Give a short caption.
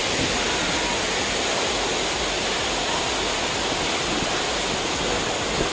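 Steady rush of a tall waterfall pouring into a rock pool, with the stream below it running fast over rocks.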